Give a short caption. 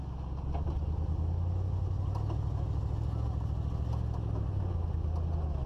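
Low rumble of a GMC Suburban's engine and road noise while towing a loaded trailer on a dirt road, picked up through the camera housing on the rear window, with occasional short knocks and rattles.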